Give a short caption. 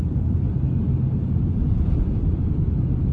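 Airbus A330-300 cabin noise heard beside the engine: a steady engine and airflow rumble on final approach, with faint whines sinking in pitch.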